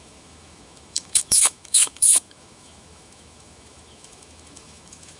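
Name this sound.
dog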